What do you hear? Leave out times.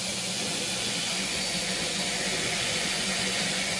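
Belt grinder running with a 440C stainless steel knife blade pressed against its abrasive belt: a steady hissing grind over a steady motor hum.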